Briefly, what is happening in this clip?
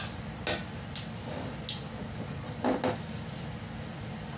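Wooden spoon knocking and clinking against the sides of a stainless steel pot while stirring chili garlic oil sauce. There are about a dozen sharp, irregular knocks, a few with a brief metallic ring.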